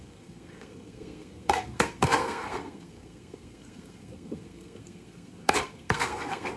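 A metal spoon knocking and scraping against a plastic container while scooping out ground beef. There are two short bouts of sharp taps and scrapes, one about one and a half seconds in and one near the end.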